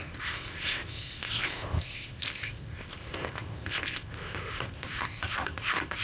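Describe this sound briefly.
Window tint film being worked on a car's rear glass: a hard card squeegee scraping over the plastic film.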